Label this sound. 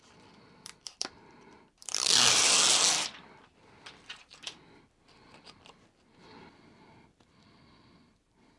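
peeling adhesive backing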